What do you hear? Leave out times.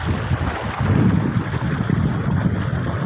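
Tubewell water gushing steadily from its outlet pipe into a muddy irrigation pool: a loud, continuous rush of water with an uneven low rumble beneath it.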